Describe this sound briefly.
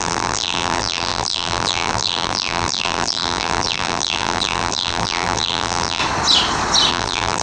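Domestic cat chattering at birds: rapid runs of short, high chirps and clicks.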